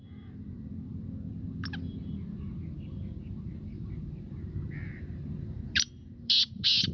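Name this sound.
black francolin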